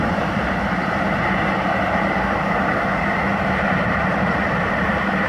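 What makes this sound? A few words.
ambience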